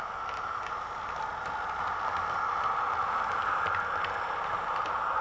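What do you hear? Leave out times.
00 gauge model diesel multiple unit running along the track, a steady whirring with scattered clicks of wheels over rail joints, growing louder as it approaches.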